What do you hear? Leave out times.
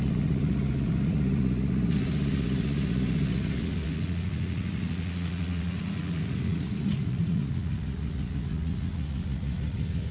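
Ram 1500's 5.7 Hemi V8 running at raised revs.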